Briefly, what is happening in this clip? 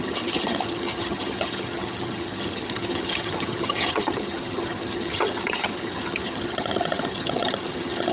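Rubber-gloved hands patting, rubbing and smoothing wet cement: soft irregular scratching and tapping.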